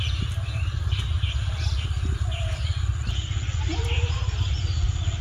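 Rural outdoor ambience: small birds chirping here and there over a steady low rumble, with faint distant voices briefly about two-thirds of the way in.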